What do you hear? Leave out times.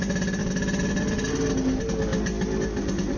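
Yamaha RX100's two-stroke single-cylinder engine running steadily through a loud iron muffler, its pitch shifting slightly.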